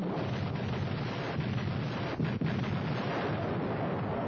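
Truck-mounted multiple rocket launcher firing a salvo: a loud, continuous rushing roar, with two sharper cracks about two and a half seconds in.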